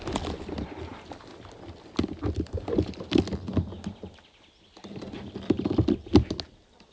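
Footsteps through grass and dry forest undergrowth, with rustling, small snaps and the plastic airsoft rifle and its sling knocking and rattling close to the microphone. They come in uneven bursts, with a lull about halfway through and again near the end.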